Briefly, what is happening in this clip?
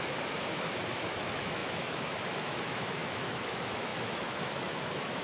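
Waterfall water rushing down a steep rock face: a steady, dense rush of noise.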